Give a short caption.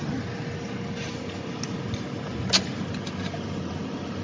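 Hand work on a car's underside: a few sharp metallic clicks and knocks as parts and tools touch the underbody.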